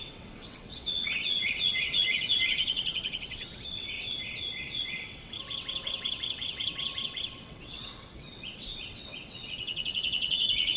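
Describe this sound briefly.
Birds chirping in repeated short, quick phrases.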